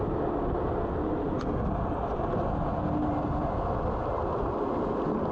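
Steady rush of wind and tyre noise from a Juiced Scrambler electric bike being ridden fast in race mode, with one sharp click about one and a half seconds in.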